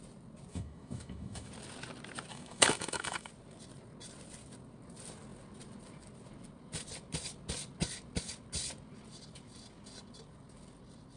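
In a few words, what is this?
plastic wrap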